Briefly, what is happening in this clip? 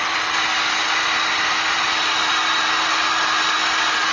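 A handheld hot-air blower such as a heat gun runs steadily with a constant whir and a steady hum from its motor.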